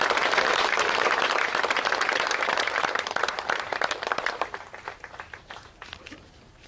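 Crowd applauding, loud at first, then thinning out over a few seconds to a few last scattered claps.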